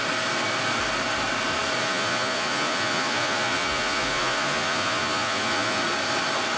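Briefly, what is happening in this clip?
RevAir reverse-air hair dryer running steadily. Its base unit pulls air through the hose and wand, drawing a section of hair inside to stretch and dry it. The sound is a constant rush of air with a steady motor whine over it.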